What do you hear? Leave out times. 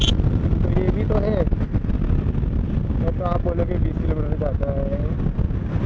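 Yamaha R15 V3 motorcycle cruising at highway speed, its engine mixed with a loud, steady rush of riding wind on the rider's action-camera microphone.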